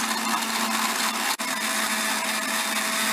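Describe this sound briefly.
Electric countertop blender running at speed, blending a jug of ice and milk into a milkshake: a steady motor hum under a dense whirr of churning liquid.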